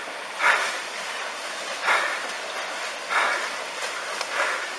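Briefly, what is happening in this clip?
Tsunami seawater rushing through a street as a steady hiss.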